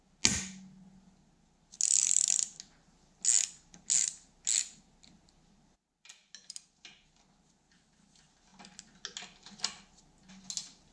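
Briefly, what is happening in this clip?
Socket ratchet clicking in short irregular runs as the rusty handlebar clamp bolts on a Yamaha YZ250 dirt bike are undone, mixed with scrapes and knocks of parts coming off the handlebar.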